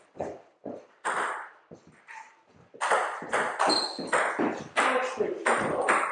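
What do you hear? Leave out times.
Table tennis rally: the ball clicking back and forth off bats and table.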